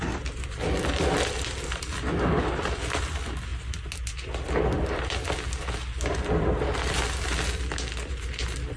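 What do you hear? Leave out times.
Blocks of lightly dyed gym chalk being crushed: a continuous run of small sharp cracks and crumbling.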